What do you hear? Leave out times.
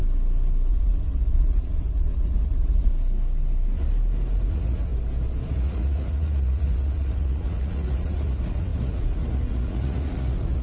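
Sleeper coach's engine running with road noise, heard from inside the driver's cabin.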